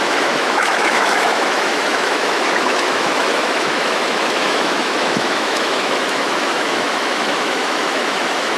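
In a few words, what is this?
river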